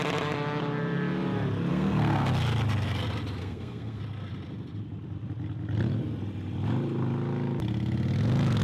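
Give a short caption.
Modified Harley-Davidson Sportster's V-twin engine revving hard during stunt riding.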